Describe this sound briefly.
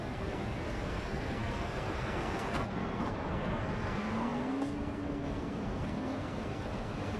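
Semi-truck diesel engine running steadily amid road and traffic noise.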